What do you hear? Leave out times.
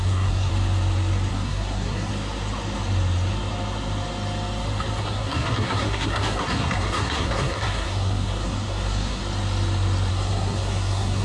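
Diesel engine of a long-reach Hitachi excavator running steadily as the boom raises and swings the bucket.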